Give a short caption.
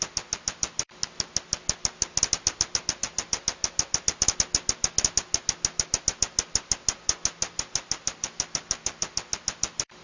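Ussuri bat echolocation calls made audible.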